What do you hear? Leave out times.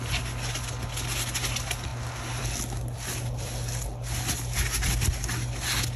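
Dry layered foam scrub sponges squeezed and twisted in nitrile-gloved hands: faint, crackly rustling of foam and glove with scattered sharp clicks.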